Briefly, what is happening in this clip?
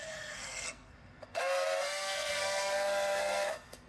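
Battery-powered handheld strapping tool's motor whining in two bursts as it works a plastic strap round a bale: a short one whose pitch falls as the strap draws tight.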